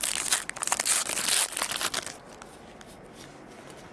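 Foil trading-card pack wrapper being torn open, crinkling and crackling for about two seconds.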